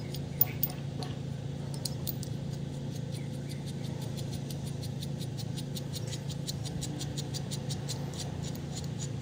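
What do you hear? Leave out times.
Small metal clicks as the parts of a hand plane's frog and its depth-adjustment nut are handled and screwed together.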